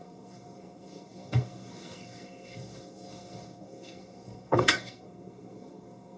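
Two light knocks of kitchen things being handled on the counter, about three seconds apart, the second louder, over a faint steady hum.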